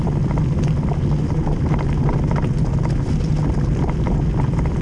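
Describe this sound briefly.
Cannondale mountain bike rolling fast downhill on a wet gravel road: a loud, steady rumble of tyres and wind on the bike-mounted camera, with constant small clicks and rattles from the gravel and the shaking bike.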